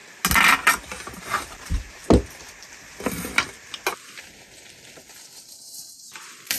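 A metal serving tray and dishes being set down on a table: a few clatters and knocks in the first half, the loudest about half a second in and near two and a half seconds in, then only faint ticks.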